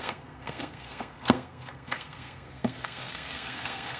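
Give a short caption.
Bubble wrap and cardboard packaging being handled, a crinkling rustle with many sharp clicks and snaps.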